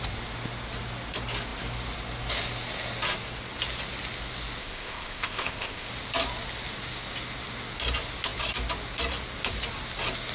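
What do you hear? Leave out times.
Lobster tails and vegetables sizzling on a grill grate over hot charcoal, a steady hiss broken by frequent sharp pops and clicks.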